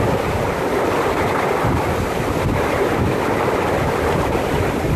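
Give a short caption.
Water rushing and breaking along a sailboat's hull as it sails fast through a choppy sea, with wind buffeting the microphone in irregular low thumps.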